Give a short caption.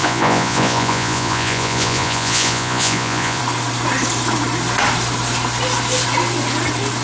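Meatballs frying in oil in a skillet on a gas stove, with metal spatula and tongs clinking and scraping against the pan.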